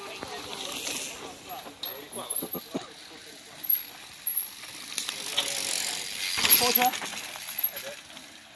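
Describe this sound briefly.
Spectators' voices in the background, with a mountain bike's tyres on the dirt trail and its freewheel clicking.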